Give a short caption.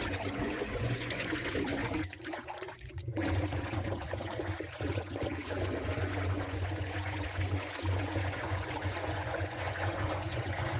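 Wastewater rushing steadily through a sewer pipe into the main drain at the boundary shaft, the flow of a blocked sewer that has just been cleared.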